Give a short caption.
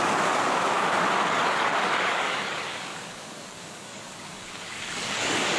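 Sea surf washing onto a shore.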